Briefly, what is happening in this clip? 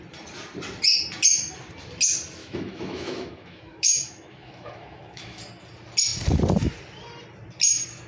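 Caged plum-headed parakeets flapping their wings in repeated bursts, with short high chirps between the bursts.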